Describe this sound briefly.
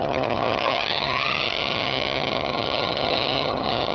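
RC motorcycle's motor whining as the bike speeds up and slows down, its pitch rising and falling several times over a steady rushing noise.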